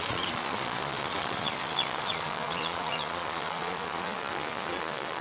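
Outdoor ambience of steady background noise with scattered short, high chirps of small birds, bunched about two to three seconds in.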